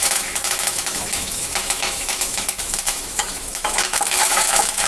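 Hot oil sizzling and crackling as fresh curry leaves splutter in it with peanuts and dried red chillies, a South Indian tempering (oggarane), stirred with a spatula in a non-stick pan. Many fine pops run through the steady sizzle.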